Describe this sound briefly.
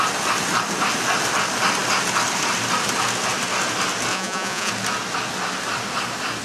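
Model steam locomotive's sound decoder playing a rapid, rhythmic steam chuff with hiss as the digitally controlled GWR King class 6009 King Charles II model runs past hauling Pullman cars.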